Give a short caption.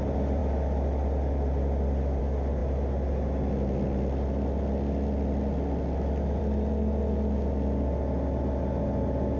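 Piston engine and propeller of a light single-engine aircraft in flight, a loud steady drone heard from inside the cockpit.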